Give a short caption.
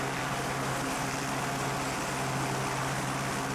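Airbus H125 helicopter running on the ground with its rotors turning: a steady high whine from its Arriel 2D turboshaft over a continuous low rotor hum.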